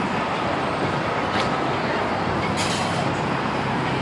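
Steady rushing noise from aboard a spinning spider-style amusement ride in motion, with short hissing bursts about one and a half and three seconds in.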